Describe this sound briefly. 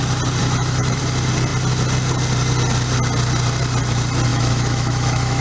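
2012 Polaris Sportsman 500 HO ATV's single-cylinder engine running steadily while plowing snow, with a constant low hum and a steady whine over it that wavers slightly.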